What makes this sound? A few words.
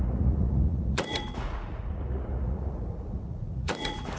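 gunshot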